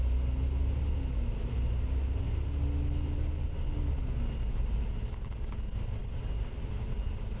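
Volvo D10A285 diesel engine of a Volvo B10TL double-decker bus, heard from inside the cabin, pulling under load with a rising whine that dips briefly, climbs again, then falls away about four seconds in as the engine eases off.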